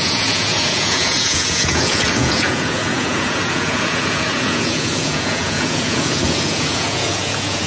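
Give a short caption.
Numatic Henry vacuum cleaner running steadily, its suction hissing through the hose over a low motor hum.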